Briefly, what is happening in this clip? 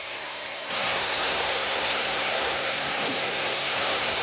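Steady jet aircraft engine noise, an even hiss-like rush that steps louder and quieter several times as the shots change.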